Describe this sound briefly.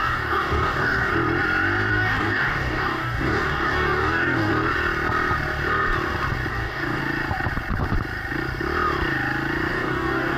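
Dirt bike engine running while being ridden, its revs rising and falling with the throttle.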